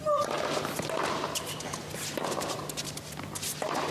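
Sparse, irregular sharp knocks and claps in a tennis arena between points, with a short high call about a quarter second in.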